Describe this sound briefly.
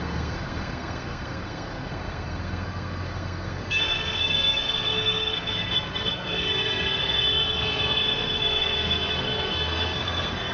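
A column of farm tractors passing, their diesel engines running steadily.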